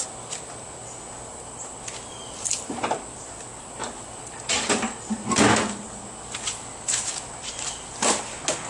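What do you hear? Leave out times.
Scattered knocks and clicks at irregular intervals.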